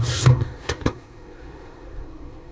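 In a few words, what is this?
oil pump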